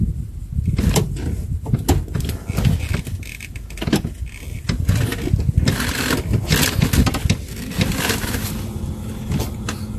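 Scattered light clicks and knocks of handling inside a truck cab, over a low rumble, just before the stereo is switched on to test a newly fitted door speaker.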